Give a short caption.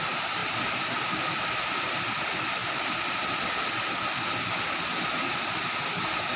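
Waterfall plunging into a rock pool: a steady, unbroken rush of falling water.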